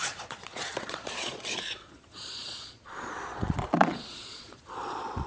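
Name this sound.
cellophane wrapper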